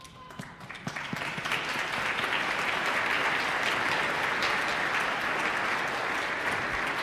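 Congregation applauding, building up over the first second or two and then holding steady.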